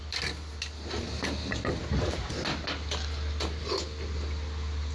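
Rochester Quadrajet four-barrel carburetor being picked up and handled: a run of sharp, irregular metal clicks and knocks that stops about four seconds in, over a steady low hum.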